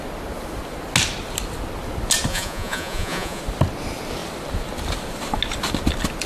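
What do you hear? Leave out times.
Hatchet splitting kindling on a wooden chopping block: about nine sharp single chops at irregular intervals.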